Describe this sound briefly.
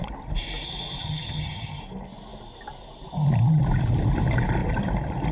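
Scuba diver breathing through a regulator, about five slow breaths: each is a hissing inhale followed a moment later by a lower rush of exhaled bubbles.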